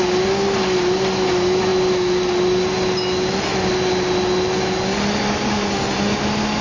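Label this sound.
blender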